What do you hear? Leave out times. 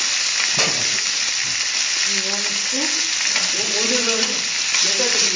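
Pork belly, enoki mushrooms and onion slices sizzling steadily on a large flat steel griddle, with a few clinks of metal tongs as the meat is turned.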